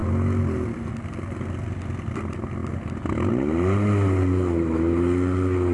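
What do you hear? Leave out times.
Polaris RZR side-by-side engine revving under load as it breaks through ice in a water-filled ditch.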